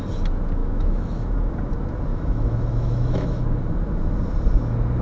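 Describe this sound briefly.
Car driving slowly, its engine and tyre rumble heard from inside the cabin through a dashcam.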